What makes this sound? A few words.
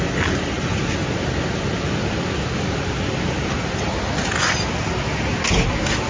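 vehicle engine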